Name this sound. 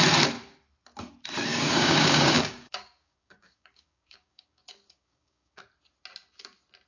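drill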